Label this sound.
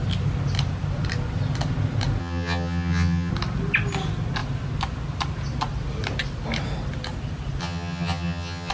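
ticking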